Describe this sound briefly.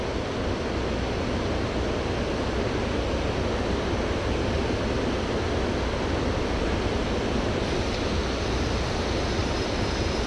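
Water pouring over a dam's spillway gates.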